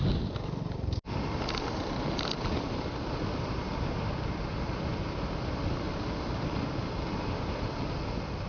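Wind rushing over the microphone and a small motor scooter's engine running while riding along a road. The noise cuts out for an instant about a second in and fades away near the end.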